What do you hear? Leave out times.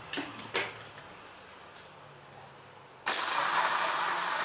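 A couple of clicks as the blender lid is set on.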